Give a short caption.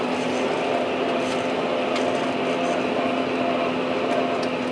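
Fendt 936 Vario tractor's six-cylinder diesel engine running steadily under load while pulling an eight-furrow reversible plough, a constant hum that holds one pitch.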